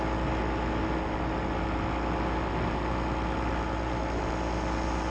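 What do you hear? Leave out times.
Paramotor engine and propeller running steadily in flight, a loud even drone.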